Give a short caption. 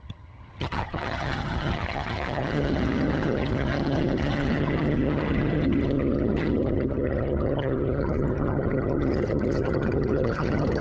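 Muffled underwater water noise heard through a submerged camera.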